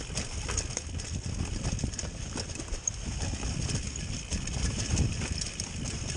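Mountain bike running fast downhill over a rough dirt trail. The tyres and bike rumble steadily, with many quick knocks and rattles as it hits bumps in the ground.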